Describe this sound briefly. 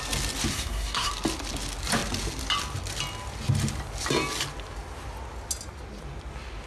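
A metal spatula clinks and scrapes against a steel wok as beef and okra are stir-fried, in irregular strikes that ring briefly. A steady sizzle runs underneath.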